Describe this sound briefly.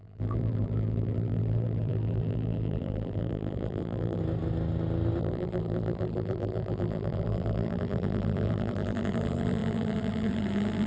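Diesel 4WD pickup truck engine running hard at high revs under load in a pull.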